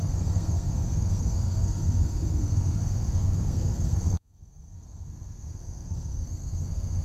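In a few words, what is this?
insects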